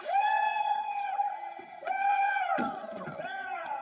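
A person screaming as ice water is dumped over their head: two long, high-pitched screams and a shorter third, after a brief splash of water at the start. A single sharp knock comes near the end of the second scream.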